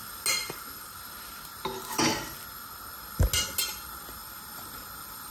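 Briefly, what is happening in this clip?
Metal spatula clicking and scraping against a non-stick frying pan while lifting out slices of egg-dipped bread.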